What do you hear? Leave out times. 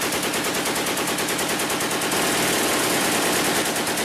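Light machine gun firing one long, unbroken burst of automatic fire: a rapid, even stream of shots.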